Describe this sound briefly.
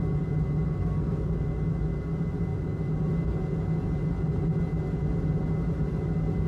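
Steady low machine hum of running workbench equipment, with a thin steady high tone above it and a faint click or two.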